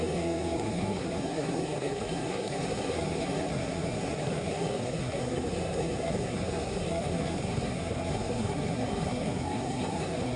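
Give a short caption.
Cessna 172RG's four-cylinder Lycoming engine and propeller going up to takeoff power for the go part of a touch-and-go.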